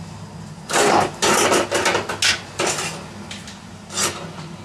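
Household items being handled and slid on a kitchen counter: a run of short scraping and rubbing sounds starting about half a second in, and one more near the end.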